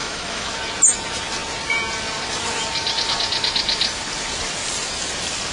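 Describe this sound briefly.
Birdsong over a steady background hiss.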